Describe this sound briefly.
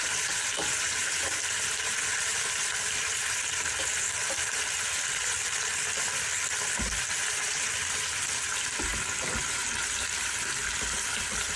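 Meat frying in hot oil in a stainless-steel pressure-cooker pot: a steady sizzle, broken by a few sharp knocks and thumps as a wooden spoon and more ingredients go into the pot.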